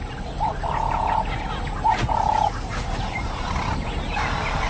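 Two similar calls from a wild animal, each held for about half a second, about a second and a half apart, with birds chirping faintly in the background.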